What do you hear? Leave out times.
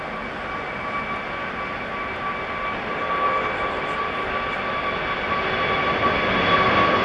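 Jet noise from a Qantas Airbus A380's four Rolls-Royce Trent 900 turbofans at takeoff power as it climbs out.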